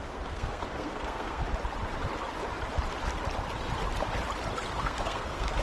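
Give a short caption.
Steady rush of a shallow, rocky trout stream flowing over riffles.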